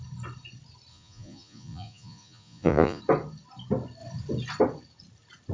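Chicken pieces deep-frying in oil: a low steady bubbling, broken from about halfway through by a run of sharp pops and crackles.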